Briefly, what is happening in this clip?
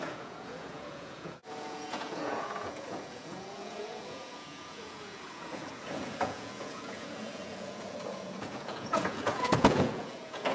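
Forklift with a carton clamp attachment at work: its hydraulic pump whines in rising, falling and held tones as the clamp arms squeeze and the mast lifts and tilts. Sharp knocks and clunks come again and again from the clamp pads, mast and load.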